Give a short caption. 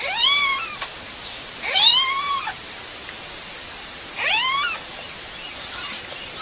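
Newborn Siamese kittens mewing.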